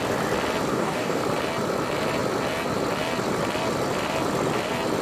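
Moped engines running steadily during a group ride, with a short rising-and-falling tone repeating about twice a second over them.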